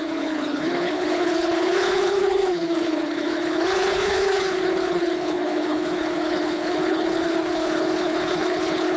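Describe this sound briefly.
Four RCX 1804 2400KV brushless motors spinning 5x4 propellers on a 260-size FPV quadcopter, heard through its onboard camera: a loud, steady propeller whine whose pitch keeps wavering up and down with throttle changes.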